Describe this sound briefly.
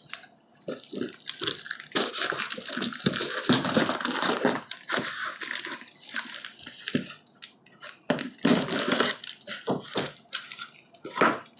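Black plastic mailer wrapping and a cardboard box being torn and pulled open by hand: irregular ripping and crinkling with short pauses.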